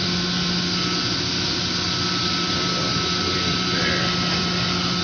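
Steady drone of running HVAC plant-room machinery, with a constant low hum and a faint steady high whine.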